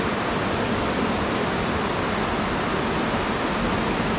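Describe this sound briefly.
Steady rushing of a river running high after a night of heavy rain.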